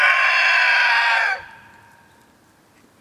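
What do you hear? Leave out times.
Rooster crowing.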